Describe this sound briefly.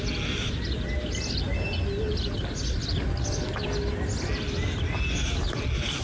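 Small birds chirping and twittering in short repeated notes over a steady low rumble.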